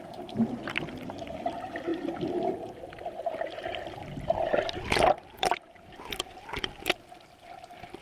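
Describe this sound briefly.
Seawater surging and gurgling as heard by an underwater camera in its housing, muffled and sloshing, with scattered sharp clicks and knocks throughout.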